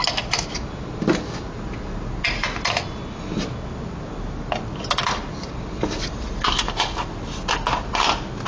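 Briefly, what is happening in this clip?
Irregular sharp clicks and taps of a small ABS-plastic folding camping lantern being handled, coming in small clusters.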